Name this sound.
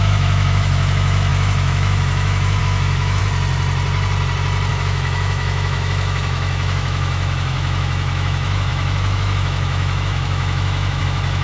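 motorcycle engine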